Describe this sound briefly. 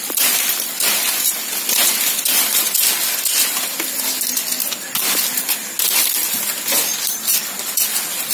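Hands pulling apart a root ball of red neck palm stems.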